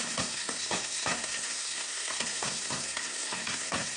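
Beef strips and peppers sizzling in an aluminium pot while being stirred with a wooden spoon, the spoon knocking and scraping against the pot several times a second over a steady frying hiss.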